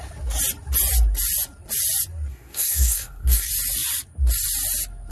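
Aerosol cleaner can hissing in about eight separate sprays, the first few short and the later ones longer, as grime is sprayed off around an oily engine cam sensor and its connector.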